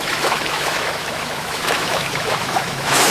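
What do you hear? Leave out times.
Small boat's outboard motor running low under a steady rush of water and wind.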